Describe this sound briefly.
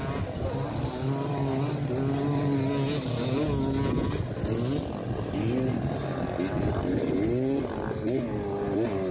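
Dirt bike engines revving up and down in the distance, their pitch rising and falling again and again.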